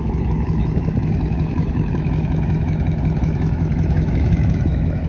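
Dodge Charger V8 exhaust idling with a steady, even rumble.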